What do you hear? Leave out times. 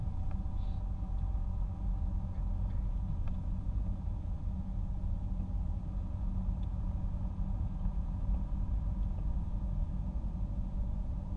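Car driving at a steady cruising speed, heard from inside the cabin: a continuous low rumble of road and engine noise.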